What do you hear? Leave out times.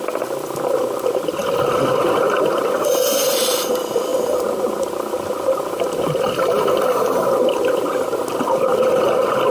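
Scuba diver breathing through a regulator, heard muffled inside an underwater camera housing.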